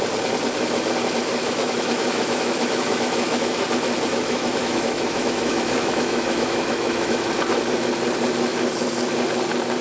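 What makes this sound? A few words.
belt sander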